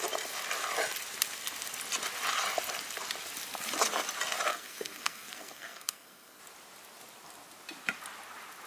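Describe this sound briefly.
Cubed pumpkin sizzling as it fries in a pan over a wood fire.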